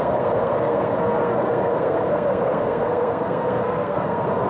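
GE AC4400CW diesel-electric locomotive, the rear distributed power unit of a freight train, working under power as it passes: a steady engine drone with a held mid-pitched tone.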